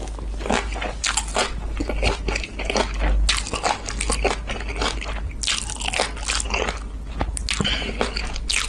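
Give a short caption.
A person eating close to the microphone: chewing and biting food, with many crisp crunches.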